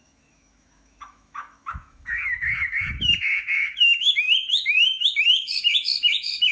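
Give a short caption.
Chinese hwamei singing.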